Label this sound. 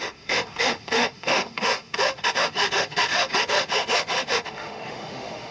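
file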